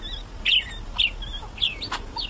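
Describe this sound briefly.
Budgerigar chattering: a fast, continuous warble of short chirps and squeaks.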